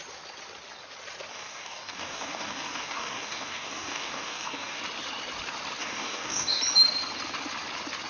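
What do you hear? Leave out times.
Water trickling steadily along a small channel in sand, with birds chirping in short bursts a few times.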